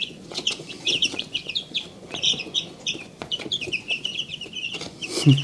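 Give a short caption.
A brood of chicken chicks peeping without a break, many short high peeps overlapping.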